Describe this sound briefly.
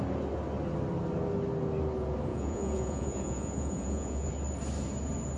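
Inside a New Flyer D40LF bus, the Detroit Diesel Series 50 engine and Allison transmission whine down in pitch as the bus slows.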